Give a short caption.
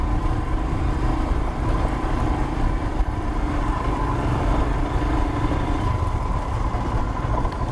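Royal Enfield Himalayan's single-cylinder engine running while riding over a rough dirt track, with wind noise on the microphone.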